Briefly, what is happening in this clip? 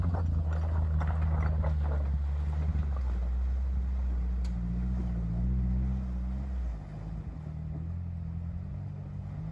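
Small off-road 4x4's engine running as it drives down the bank and wades across a river ford, its note rising and falling with the throttle.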